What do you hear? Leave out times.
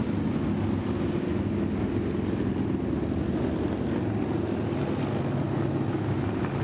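Motorcycles riding past one after another in a procession, many engines running together in a steady low drone.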